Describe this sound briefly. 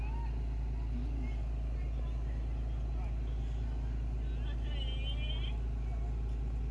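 A steady, unbroken low rumble, the kind given off by distant road traffic.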